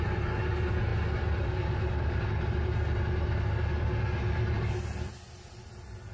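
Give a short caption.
Tugboat diesel engine running steadily at high load, a deep, even drone heard from inside the boat's cabin.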